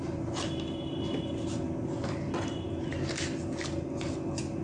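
Paperboard packaging insert and a clear silicone phone case being handled and lifted out of a box: soft paper rustling with a few light clicks and taps.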